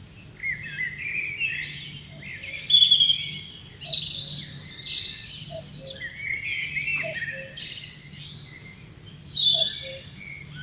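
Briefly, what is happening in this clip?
Small birds chirping and twittering in irregular bursts of quick high chirps and short warbled phrases, with quieter gaps between, over a faint steady low hum.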